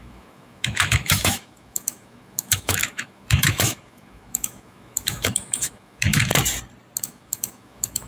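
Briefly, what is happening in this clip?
Computer keyboard typing, a few keystrokes at a time in irregular clusters separated by short pauses.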